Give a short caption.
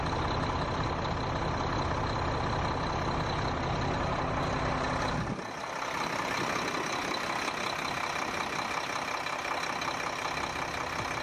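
Mack MP7 10.8-litre inline-six turbo diesel of a 2008 Mack CXU613 semi truck idling steadily.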